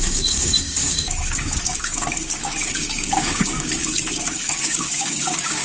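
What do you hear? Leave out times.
Garden-hose spray nozzle blasting water into the drain-plug hole of a Dodge 5.9 Magnum V8 engine block, with a steady rush and spatter of water and loosened rust sludge pouring back out. This is a coolant-system flush clearing deposits from the block's water jacket.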